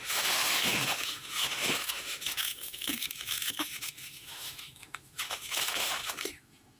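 Dry leaf litter and gritty soil crunching and rustling as a gloved hand and a knife dig a young mushroom out of the ground. It comes as a string of scrapes and crackles that starts just after the beginning and stops about six seconds in.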